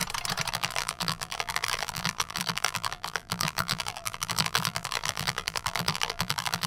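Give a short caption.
Fast continuous typing on an IBM Model M keyboard (model 1391401, about 1988), its buckling-spring keys clicking rapidly.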